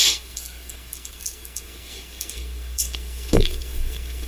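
A few faint computer keyboard keystrokes, the loudest about three and a half seconds in, over a low steady electrical hum.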